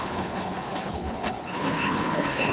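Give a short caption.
DB Class 425 electric multiple unit running past, its traction drive whining in several tones that rise in pitch as it gathers speed.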